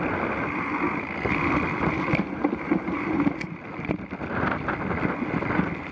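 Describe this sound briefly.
Mountain bike riding along a rough, wet grass-and-dirt trail, heard from a bike-mounted action camera: steady wind rushing over the microphone mixed with tyre rolling noise and frame rattle.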